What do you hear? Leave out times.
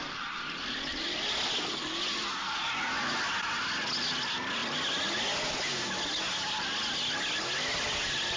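Twin-turbo LS V8 of a Fox-body Mustang drift car revving up and down over and over while its tyres squeal and hiss through long slides. The sound changes abruptly several times.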